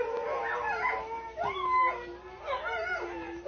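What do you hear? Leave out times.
Dogs howling together, long wavering howls overlapping one another.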